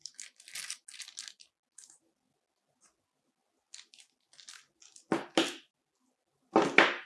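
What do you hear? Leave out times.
Plastic wrapping crinkling and rustling as a plastic-wrapped stand is unstrapped and lifted out of a foam-lined carry case.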